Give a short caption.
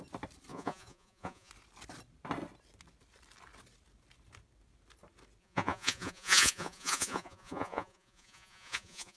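Slime worked by hand.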